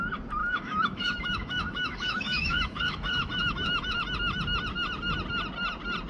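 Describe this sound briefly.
Two herring gulls calling together in a long call.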